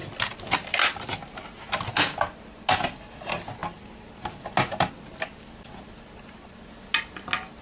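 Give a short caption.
Irregular sharp clicks, taps and knocks of hard plastic as a video tape machine's casing and inner parts are handled and taken apart.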